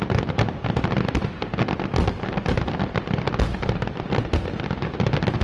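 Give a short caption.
Aerial fireworks finale.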